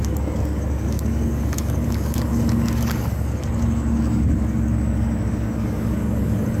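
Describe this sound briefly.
Steady low engine hum, like a motor vehicle idling, with a few brief crinkles and clicks.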